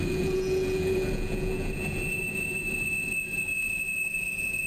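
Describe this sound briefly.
Steel wheels of empty coal hopper cars squealing as they roll through a curve. A long, steady, high-pitched squeal that falls slightly in pitch, over the low rumble of the passing cars.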